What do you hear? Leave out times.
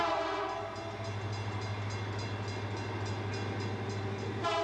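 Diesel freight locomotive's air horn blowing as the train approaches.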